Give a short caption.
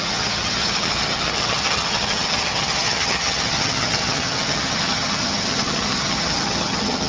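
Mack diesel tractor-trailer running steadily as it pulls a loaded flatbed out past the camera.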